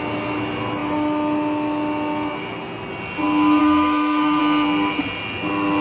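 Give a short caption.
CNC milling machine cutting a metal part.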